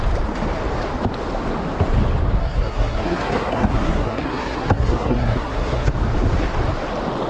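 Rushing whitewater of a river rapid heard from a paddler's boat, with wind rumbling on the microphone and a few sharp splashes.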